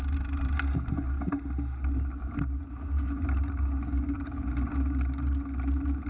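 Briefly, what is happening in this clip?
Knobby mountain-bike rear tyre rolling over paving and grass, heard through a camera mounted on the bike: a loud, steady low rumble with a hum and many small clicks and rattles from the frame.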